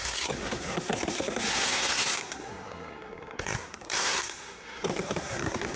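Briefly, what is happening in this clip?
A 168-shot, 0.8-inch fireworks cake firing in rapid succession: dense runs of launches and bursts, like machine-gun fire, broken by short gaps between volleys.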